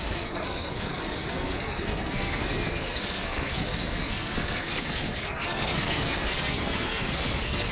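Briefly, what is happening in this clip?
Sea surf and wind buffeting the microphone: a loud, steady rushing noise with a deep rumble underneath.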